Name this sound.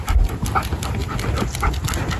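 dog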